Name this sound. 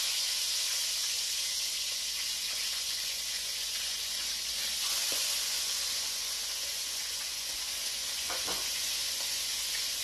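frying food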